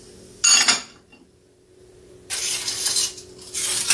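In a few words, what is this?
spoon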